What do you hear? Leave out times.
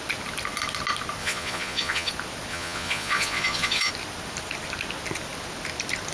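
Ragdoll cat crunching dry kibble from a stainless steel bowl: clusters of sharp crunches and clinks of kibble and teeth against the metal.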